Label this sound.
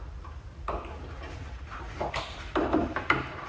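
metal parts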